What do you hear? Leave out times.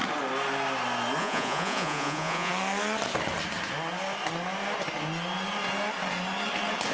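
Audi Quattro S1 rally car's turbocharged five-cylinder engine driven hard. Its revs climb and drop several times as it accelerates, backs off and accelerates again.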